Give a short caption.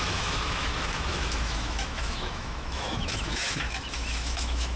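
Scattered short scrapes and knocks of hand work on a brick porch opening, around the new lintel and mortar joints.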